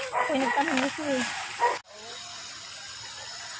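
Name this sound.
voices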